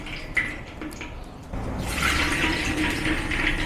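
Hot cooking oil poured from a steel ladle into an unglazed clay handi: a few light drips, then a steadier trickling hiss of liquid from about two seconds in, ending in a sharp knock.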